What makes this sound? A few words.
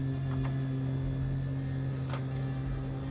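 lawn mower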